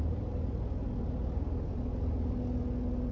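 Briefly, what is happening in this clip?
The large extractor fans of the Harecastle canal tunnel, which draw diesel fumes out of the tunnel, running with a loud, steady drone and low rumble.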